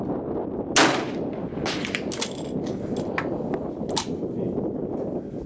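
A single rifle shot about a second in, then a run of sharp metallic clicks and clacks from the rifle being handled.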